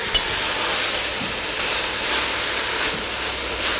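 Red cabbage and onions sizzling in duck fat in an enamelled cast-iron pot as they are briefly sweated, a steady light hiss. One short knock near the start.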